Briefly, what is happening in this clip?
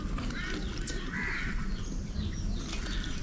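Birds calling over and over, a string of short downward-sliding calls, over a steady low rumble.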